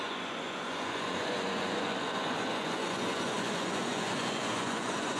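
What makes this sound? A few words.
machine noise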